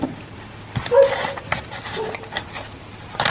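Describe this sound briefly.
An animal's short, pitched calls, coming in small groups of yelps several times, with a few sharp clicks in between.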